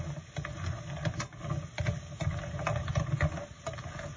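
Clams in their shells being stir-fried with a wooden spatula in a nonstick frying pan: the shells clatter against each other and the pan in quick irregular clicks over a low steady rumble.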